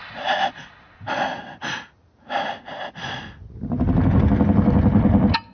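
A man breathing hard and gasping in short, frightened breaths. About four seconds in, a steadier, lower sound takes over and then cuts off suddenly.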